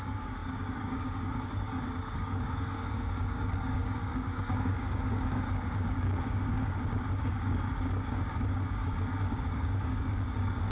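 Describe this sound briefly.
Motorcycle engine running steadily at a stop.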